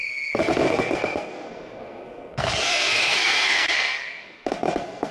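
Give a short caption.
Fireworks going off.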